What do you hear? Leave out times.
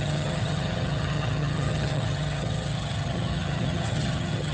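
AGROTK H13R mini excavator's small engine running steadily while the boom, arm and bucket are worked and the cab swings, its level swelling and dipping as the machine moves.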